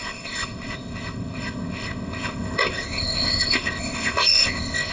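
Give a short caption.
Peregrine falcon chicks giving thin, high begging calls in bouts of rapid short notes while being fed, broken by sharp clicks that are the loudest sounds, over a low steady hum.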